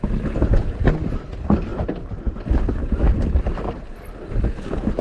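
Intense Tazer MX e-mountain bike riding down a rough dirt trail: tyres rolling over dirt and roots with a low rumble, broken by irregular knocks and rattles from the bike as it bounces over the bumps.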